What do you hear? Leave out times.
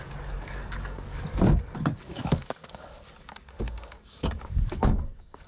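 Volkswagen car door opened and gear handled at the car.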